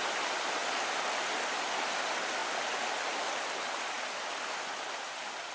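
Steady rush of water along the shoreline, with no distinct splashes, slowly fading.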